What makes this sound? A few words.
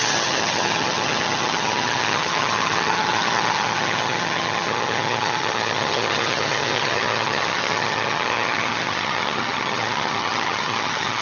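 tractor engine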